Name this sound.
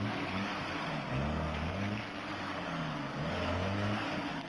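car engine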